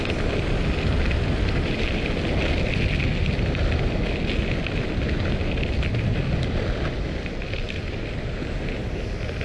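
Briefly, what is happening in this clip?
Wind rushing over the microphone and skis scraping and carving over icy, hard-packed snow during a fast downhill run.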